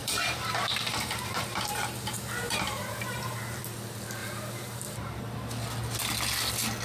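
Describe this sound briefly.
Chicken tikka spring rolls deep-frying in medium-hot oil.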